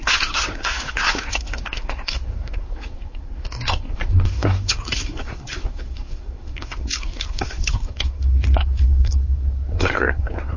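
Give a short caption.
Close-miked crackling of brown boiled-egg shells being cracked and peeled by hand, mixed with biting and crunchy chewing, in many short sharp clicks and crackles.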